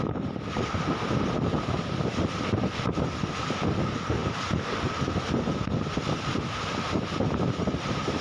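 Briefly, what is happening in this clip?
Passenger train running at speed, heard from an open window: wind buffeting the phone's microphone over the continuous rumble of the train, with a thin steady whine throughout.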